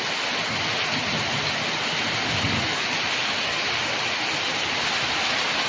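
Heavy thunderstorm rain pouring steadily, with two low rumbles swelling in it, about a second in and again near the middle.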